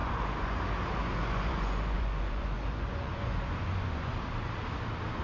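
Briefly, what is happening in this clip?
Steady road traffic on a wide city avenue, cars passing continuously.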